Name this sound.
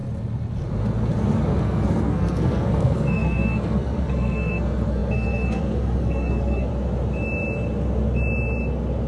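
track loader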